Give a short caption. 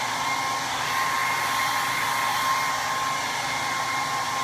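Handheld hair dryer running steadily on wet hair, a loud rush of air with a steady high motor whine.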